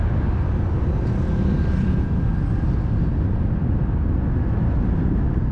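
Motorbike riding along a paved road, heard from a camera mounted on the bike: a loud, steady rumble of engine, tyres and wind, with a faint steady whine above it.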